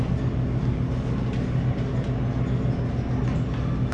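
Steady low machinery hum with a few faint light clicks and knocks, one slightly louder near the end.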